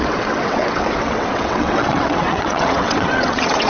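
River water running over rocks, with splashing and sloshing as a plastic basin is dipped into the water and filled; the splashes come thickest in the second half.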